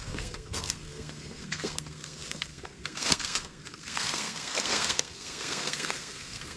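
Plant leaves and stalks rustling and tearing as a plant's heart is pulled out by hand, in several short crackly bursts with a longer rustle about four to five seconds in.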